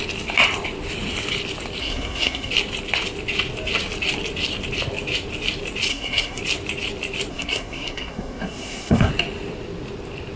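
A screwdriver turning a small screw out of the plastic housing of a Samsung PowerBot robot vacuum: a faint run of small clicks and light scraping. A single louder knock comes about nine seconds in.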